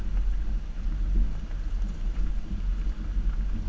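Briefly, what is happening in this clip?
Subaru XV's front tyre rolling over a dirt and gravel track, picked up close to the wheel.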